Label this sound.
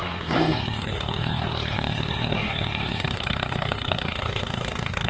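tractor engine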